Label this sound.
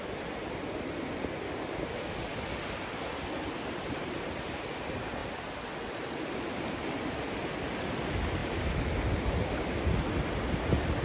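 ocean surf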